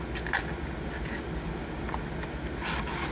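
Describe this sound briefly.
Cardboard snack-pie box being opened by hand and the pie pulled out: a few sharp crackles and snaps of the packaging.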